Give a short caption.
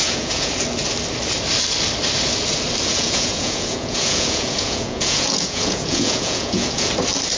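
Plastic wrapping and packing material rustling and crackling without a break as it is handled close by, with many sharp clicks and small knocks through it.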